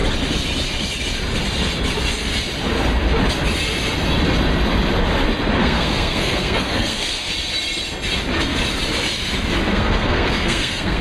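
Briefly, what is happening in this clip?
Freight train rolling past close by: a long string of tank cars, boxcars and covered hoppers running over the rails, loud and steady with a few brief dips.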